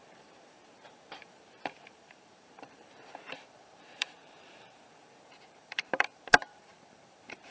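Scattered sharp clicks and ticks over a faint steady hiss, with a quick cluster of louder clicks about six seconds in.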